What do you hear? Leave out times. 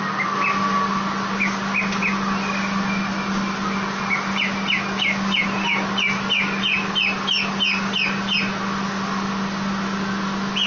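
Ducklings peeping: quick runs of short, high peeps in several bouts, over a steady low hum.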